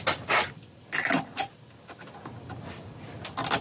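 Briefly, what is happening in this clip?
Intermittent metallic clicks and clinks of valve-spring assembly on a cast-iron Ford 427 FE cylinder head: a valve-spring compressor pressing springs and retainers down and keepers being seated.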